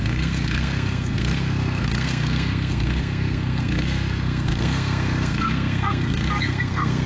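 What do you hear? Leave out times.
A small engine running steadily.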